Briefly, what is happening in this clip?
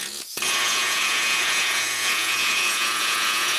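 Pneumatic needle scaler hammering thick, brittle old paint and rust off the steel mounting plate of a post vise. It runs in several bursts separated by brief stops.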